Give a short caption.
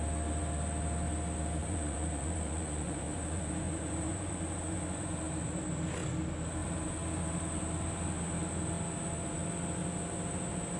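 Steady engine and road rumble inside a moving car's cabin.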